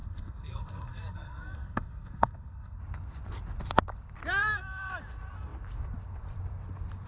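A cricket bat striking the ball with one sharp crack about three and a half seconds in, followed at once by a player's loud, drawn-out shout. Smaller knocks come earlier, over a steady low rumble.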